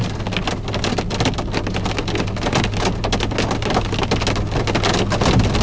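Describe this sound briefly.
Heavy rain drumming on a car's roof and windshield, heard from inside the car as a dense, irregular patter over a steady low hum.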